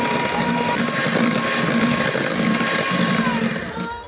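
Electric hand mixer running, its wire beaters whipping mashed avocado in a glass bowl. The motor's whine steps up slightly about a second in and drops near the end.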